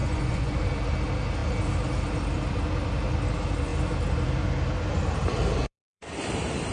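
A continuous rotary-drum carbonization furnace running: a steady roar with a low hum under it. The sound cuts out for a moment about six seconds in, then a similar steady, hissier noise resumes.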